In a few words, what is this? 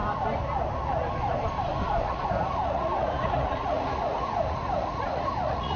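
siren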